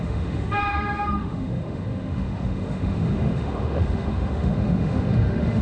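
A vehicle horn gives one short toot about half a second in, over a steady low rumble of city street noise.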